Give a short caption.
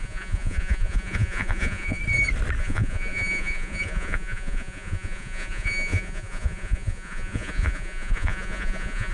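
Wind rumbling on the microphone of a camera riding along on a bicycle, with road noise and scattered clicks.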